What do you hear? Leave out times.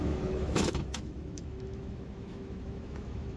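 Heavy garbage truck's natural-gas (LNG) engine running, its steady drone carrying a tone that slowly rises in pitch.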